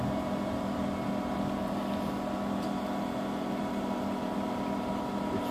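Pool pump motor running with the spa circulation on: a steady electric hum with several held tones, unchanging throughout.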